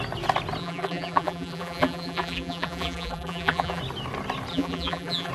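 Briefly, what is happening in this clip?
Ducklings peeping while they peck grain feed from a plastic basin, their bills tapping the plastic in quick, irregular clicks.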